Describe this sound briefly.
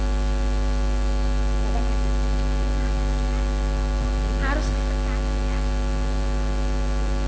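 Steady electrical mains hum at a low level.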